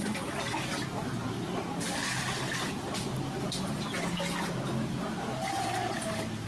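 Water splashing and sloshing in an aluminium basin as hands wash chopped green onion and a metal bowl is dipped and lifted. There are a few sharp metallic clinks, one just after the start, one about four seconds in and one at the end.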